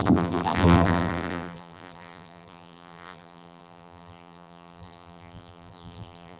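Pickup truck tailgate on a 2003 Dodge Ram 1500: the latch clicks as the handle is pulled, and about a second later the tailgate drops open and bangs to a stop against its support cables. A rattle follows and dies away within about a second.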